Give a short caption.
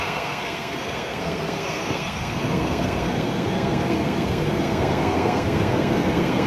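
Hydraulic oil pump of a valve test bench running steadily and loudly, with a few faint steady whining tones.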